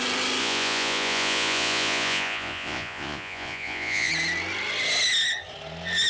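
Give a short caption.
Old pickup truck doing a burnout: its engine held at high revs with the rear tyres spinning in smoke, the pitch dipping and climbing back a couple of times.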